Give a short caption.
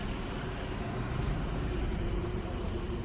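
Wind rumbling on an action camera's microphone and tyre noise from a bicycle riding on a paved street, with a steady low hum underneath.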